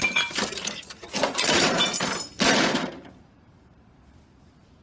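Thick CRT picture-tube glass breaking and shards clattering on concrete: three sharp crashes with a glassy ring in the first three seconds, the last the loudest.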